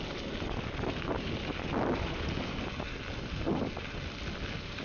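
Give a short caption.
Wind buffeting the microphone: a steady low rumble with several short, louder gusts.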